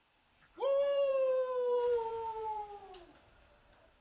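A man's long, loud, high "woo!" whoop, held for about two and a half seconds with its pitch slowly sinking before it trails off.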